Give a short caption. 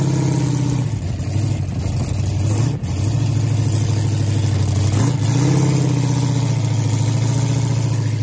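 A ride truck's engine running hard and revving up and down repeatedly.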